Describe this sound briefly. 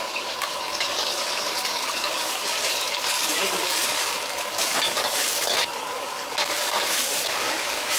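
Noodles stir-frying in a wok over a high gas flame: a steady sizzling hiss, broken by irregular sharp clanks and scrapes as a metal ladle strikes and stirs against the wok.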